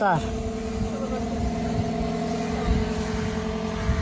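A car engine idling, a steady even hum. A man's word is heard at the start.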